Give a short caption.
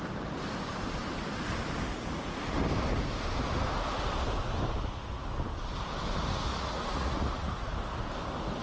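Small surf breaking and washing up a sandy beach, a continuous rush of water that swells now and then, with wind buffeting the microphone.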